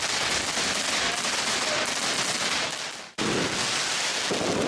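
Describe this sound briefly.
Fireworks going off in a dense, continuous din of bursts and crackle.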